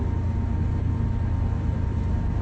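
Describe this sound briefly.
Steady low drone of the JR West Miyajima ferry's engines while under way, heard from the open deck, with a thin steady whine above it.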